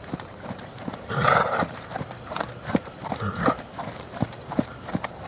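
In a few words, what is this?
horse hooves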